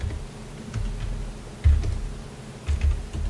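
Typing on a computer keyboard: scattered keystrokes, with dull low knocks about one and a half seconds in and again near the end.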